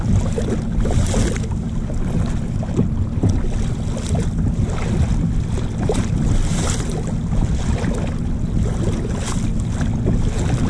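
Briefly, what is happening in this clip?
Wind buffeting the microphone in a steady low rumble.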